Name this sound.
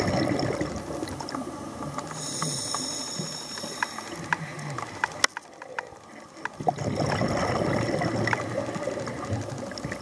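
scuba regulator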